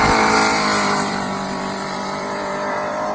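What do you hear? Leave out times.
Two drag-racing vehicles, a supercharged Ford SVT Lightning pickup and a G-body car, rev their engines on the line with the pitch slowly rising.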